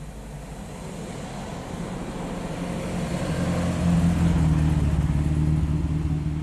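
A classic British hatchback's engine running as the car drives past at low speed, growing louder as it comes close, loudest about halfway through, then easing slightly as it moves away.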